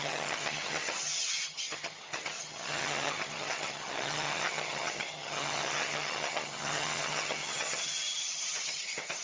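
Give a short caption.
Container freight wagons of a long train rolling past at close range, their wheels clattering over rail joints, with short high wheel squeals at times.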